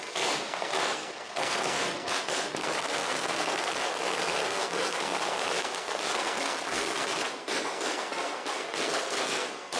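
Diwali firecrackers going off: a dense, unbroken run of crackling pops and bangs, with a brief lull about a second in.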